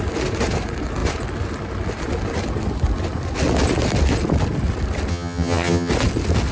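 Wind buffeting the microphone of a phone mounted on a moving bicycle, a steady low rumble, with two brief louder knocks, one about halfway and one about three quarters in.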